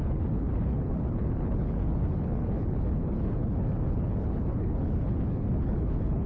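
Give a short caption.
Nitra 22 powerboat's V8 running at speed, heard under a steady, loud rush of wind buffeting the microphone.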